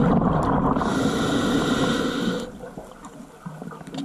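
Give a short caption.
A diver breathing through a scuba regulator underwater.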